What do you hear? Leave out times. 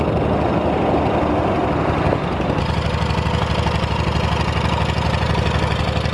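Massey Ferguson 135 tractor's gasoline engine running at a low, steady speed, with an even rhythmic chug.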